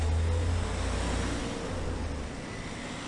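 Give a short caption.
A car driving past close by.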